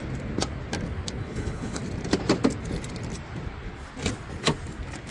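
A bunch of keys jangling: an irregular run of light clicks and rattles, loudest about two and a half seconds in and again near the end, over a steady low rumble.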